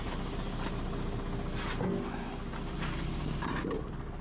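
Truck engine running steadily, with a single clunk about two seconds in.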